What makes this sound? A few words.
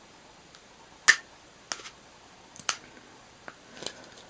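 nesting doll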